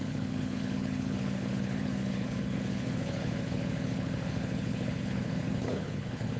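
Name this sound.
motorcycle exhaust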